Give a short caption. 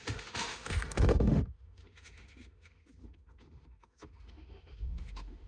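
Handling noise from a phone's microphone: rubbing, rustling and knocks as the phone is gripped and moved around inside a car.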